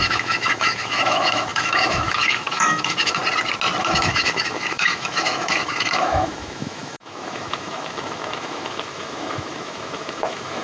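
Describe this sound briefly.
Metal spoon stirring and scraping inside a stainless steel saucepan of thin gravy.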